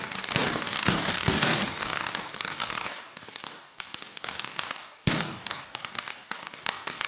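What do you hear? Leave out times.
A long string of firecrackers going off in a dense, rapid crackle.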